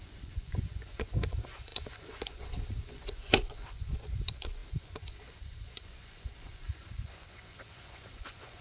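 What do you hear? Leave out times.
Camera handling noise: low thumps and scattered light clicks and knocks as the camera is moved and set down.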